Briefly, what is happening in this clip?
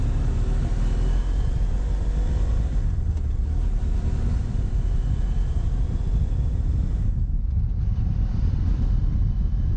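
BMW F700GS motorcycle's parallel-twin engine pulling away and accelerating.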